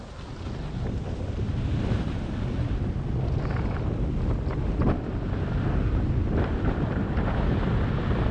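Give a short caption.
Wind buffeting a GoPro action camera's microphone while skiing at speed, with skis hissing and scraping over groomed snow.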